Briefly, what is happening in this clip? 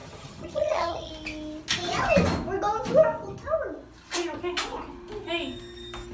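Young children babbling and making wordless vocal sounds, with a few short knocks among them.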